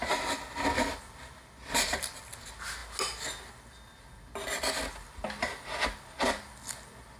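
Metal spatula scraping frozen ice cream across the steel cold plate of an ice cream roll machine, pushing it up into a roll, in a series of short rasping scrapes. There is a sharp click about three seconds in.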